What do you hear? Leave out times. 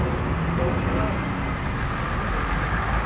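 A steady low rumble with faint, indistinct voices.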